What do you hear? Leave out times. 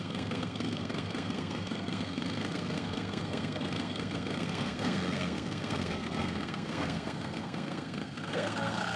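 Engine of a large radio-controlled Extra 330SC aerobatic plane running steadily at low throttle.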